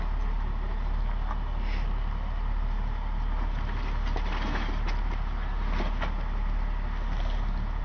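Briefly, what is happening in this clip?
Steady low rumble of a vehicle engine idling, with faint scattered clicks and rustles of hands handling tape and cord close by.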